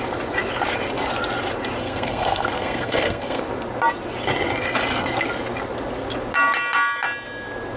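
Wooden spoon stirring milk in a metal saucepan, scraping across the bottom to work in the gritty sugar. A few knocks of the spoon against the pan make it ring briefly, with a quick run of them about two-thirds of the way through.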